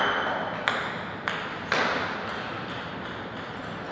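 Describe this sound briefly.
Table tennis ball clicking back and forth between the rubber paddles and the table in two short rallies, each a quick run of sharp clicks, with pauses between them.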